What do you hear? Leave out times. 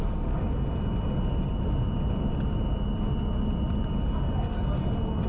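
R42 subway train running along elevated track: a loud, steady rumble of wheels on rail.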